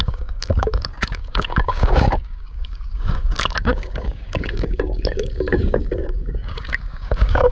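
Shallow water splashing and sloshing as a mooring rope is worked loose from a ring on a submerged slipway by hand and hauled out dripping, with irregular splashes and knocks.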